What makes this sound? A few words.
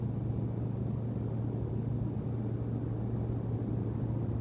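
rumble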